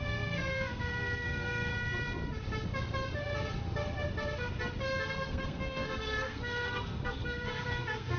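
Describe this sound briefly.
Basuri 'telolet' multi-tone bus horn playing a continuous tune of short stepped notes, over the low rumble of the bus's diesel engine.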